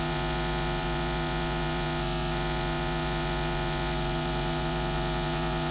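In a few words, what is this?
mains hum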